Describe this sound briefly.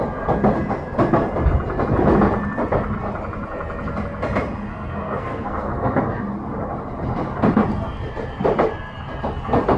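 JR E131-1000 series electric train running between stations, heard from inside the car: steady rumble with repeated sharp clacks of the wheels over rail joints and points.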